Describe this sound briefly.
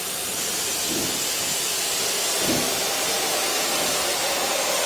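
Class 15F steam locomotive blowing down its boiler to purge built-up impurities.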